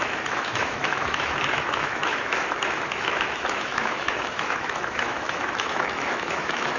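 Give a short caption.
Theatre audience applauding, with steady, dense clapping.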